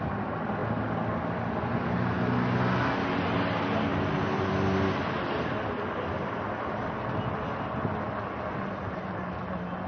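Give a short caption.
Wind and tyre noise of a bicycle ride on a city street.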